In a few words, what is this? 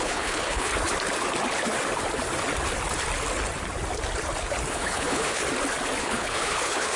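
waves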